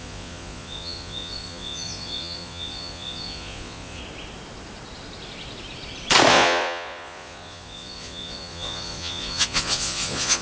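A single .45 ACP shot from a Smith & Wesson Model 1917 revolver about five and a half seconds in, a sharp crack that dies away over about a second. Birds chirp in the background, and a few sharp clicks come near the end as the revolver is handled.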